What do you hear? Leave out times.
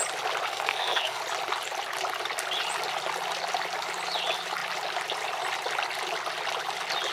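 Garden water fountain trickling steadily.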